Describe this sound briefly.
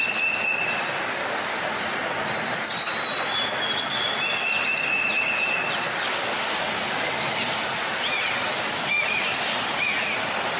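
Outdoor background hiss with faint bird calls.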